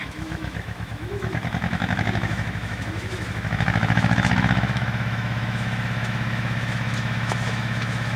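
A motor engine running steadily with an even, rapid pulse, growing louder about three and a half seconds in and then holding a steady idle.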